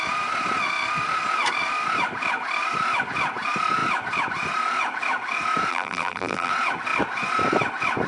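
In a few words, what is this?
tractor engine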